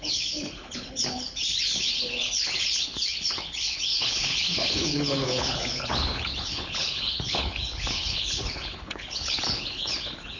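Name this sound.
animal calls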